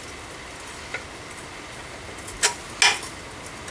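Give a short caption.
An aluminium intake manifold flange is rubbed back and forth on sandpaper, about seven long rasping strokes, to flatten the warped sealing face that was leaking vacuum.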